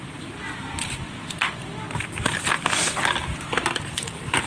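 Clear plastic packaging crinkling and rustling as a roll of bicycle bar tape is handled, with two sharp clicks, about one and a half seconds in and near the end.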